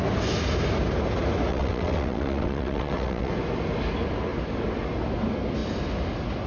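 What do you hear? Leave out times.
A New York City Subway R62-series train pulling out of the station and receding into the tunnel.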